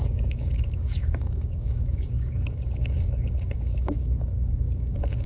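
Outdoor background noise: a steady low rumble with scattered faint clicks, and one sharp click about four seconds in.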